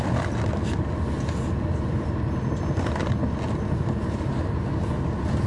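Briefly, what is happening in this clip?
Heard from inside a 2011 NABI 40-SFW transit bus: its Cummins ISL9 diesel engine running while the bus is under way, with light clicks and rattles.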